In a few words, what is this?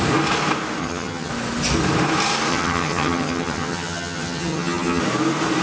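car exhaust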